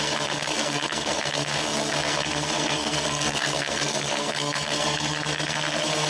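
Multirotor drone's electric motors and propellers running in flight, heard from on board as a steady, even-pitched hum.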